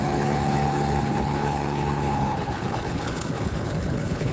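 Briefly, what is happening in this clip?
1993 Yamaha Razz moped's small two-stroke engine under way.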